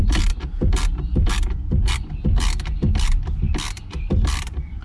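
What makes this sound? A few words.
ratchet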